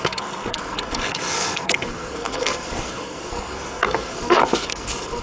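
Irregular light clicks and taps of small objects being handled, with two louder knocks about half a second apart later on.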